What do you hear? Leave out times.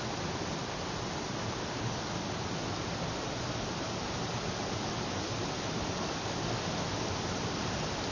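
Mountain stream rushing over boulders and small cascades, a steady even rush of water.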